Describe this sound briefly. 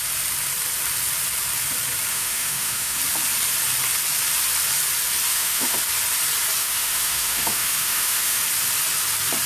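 Chopped spinach sizzling steadily in hot oil and spice masala in a non-stick frying pan, with a low hum underneath. A wooden spatula stirs it.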